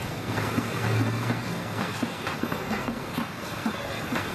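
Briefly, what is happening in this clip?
Busy street traffic, with vehicle engines running and repeated short horn toots.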